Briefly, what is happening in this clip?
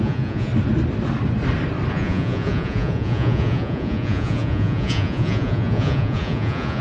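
Double-stack intermodal train of loaded container well cars rolling past on the rails: a steady rumble of steel wheels on track, with scattered sharp clicks from the wheels.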